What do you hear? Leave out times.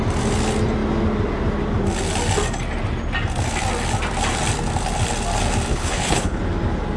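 Manual chain hoist being worked, its chain rattling and pawl ratcheting in repeated bursts, over a steady low hum.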